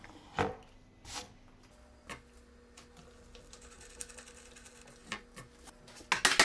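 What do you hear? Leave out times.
Hand woodworking in pine. A marking knife scores along a steel rule in short strokes, and an auger bit cuts in quieter stretches.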